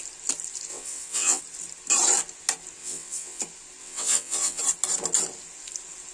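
A metal spoon stirring and scraping ridge gourd curry in an aluminium pan, in irregular strokes with a quick run of clicks around four to five seconds in, over a soft sizzle of the curry cooking in oil.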